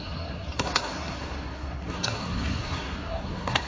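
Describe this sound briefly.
Badminton rally.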